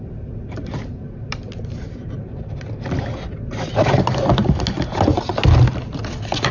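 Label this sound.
packing paper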